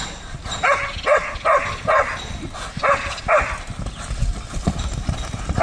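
A dog barking in short, sharp barks, about seven in all, mostly in quick pairs, over the hoofbeats of a galloping horse and a running steer on loose dirt.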